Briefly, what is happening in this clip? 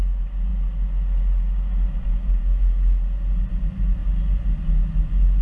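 Car engine and road noise heard from inside the cabin while driving.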